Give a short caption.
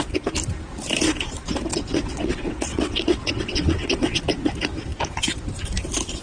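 Close-miked chewing of crunchy breaded fried chicken pieces topped with cheese sauce.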